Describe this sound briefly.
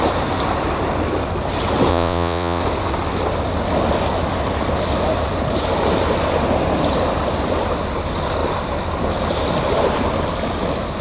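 Small waves lapping and washing onto a shingle beach, the wash swelling and easing.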